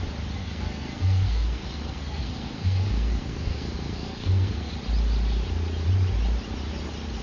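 Outdoor field ambience: a low rumble that swells about every second and a half, with faint high chirps of distant birds in the background.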